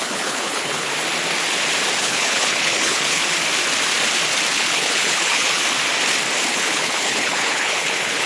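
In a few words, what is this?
waterfall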